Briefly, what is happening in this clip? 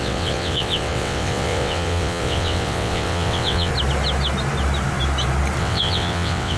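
Two-week-old Ameraucana and Cochin chicks peeping.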